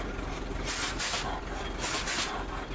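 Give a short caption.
Hart-Parr 60 tractor's two-cylinder engine running.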